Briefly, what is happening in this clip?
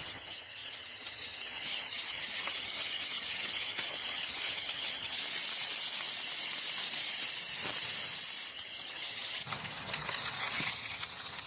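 Hot oil sizzling in a frying pan around egg-coated patties shallow-frying.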